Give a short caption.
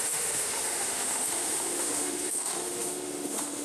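A motor vehicle engine running steadily.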